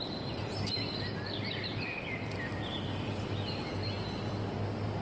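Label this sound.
birds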